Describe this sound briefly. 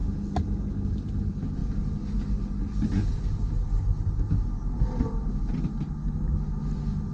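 Steady low machinery hum aboard a motor yacht, with a few short knocks and clicks.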